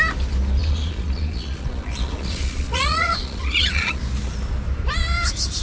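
A cat meowing, four short meows spread over several seconds, each rising in pitch.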